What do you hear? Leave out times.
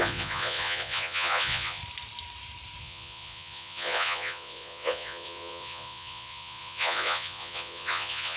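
Water splashing and sloshing in irregular bursts as a hooked fish thrashes at the surface and is reeled in and lifted from the water.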